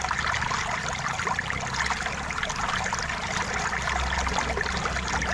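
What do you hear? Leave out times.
Small screwdriver backing screws out of a netbook's plastic base, with light ticks and scraping over a steady hiss, and handling of the laptop case.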